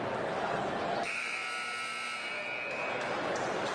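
Gymnasium scoreboard buzzer sounding once, a steady high buzzing tone about a second in that lasts roughly two seconds, over the chatter of a basketball crowd.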